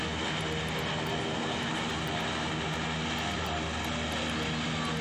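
US Navy LCAC hovercraft running at speed over the water: a loud, steady drone of its gas turbines and ducted propellers, several humming tones over a broad roar.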